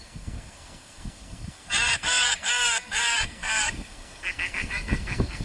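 Duck call blown by hand in five loud quacks, followed by a quicker run of fainter notes: in a retriever hunt test, the call that signals the throwers to put up a mark.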